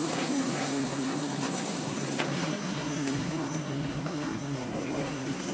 Vaxön-Tynningö-Bogesund-Granholmen, Vaxholm, Suecia - cableway at sea
Curiós transport marítim que es mou gràcies a un cable.
Curious shipping moving through a cable.
Curioso transporte marítimo que se mueve gracias a un cable.
Vaxholm, Sweden, 15 August 2016